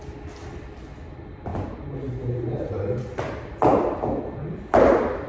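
Raised dog cot's frame knocking and thudding on a hard floor as it is carried and set down: a few knocks, the loudest about four and a half seconds in.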